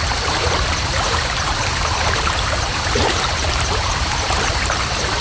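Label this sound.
ambient noise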